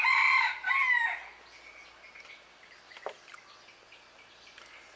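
A rooster crows once, a single crow about a second and a half long, right at the start.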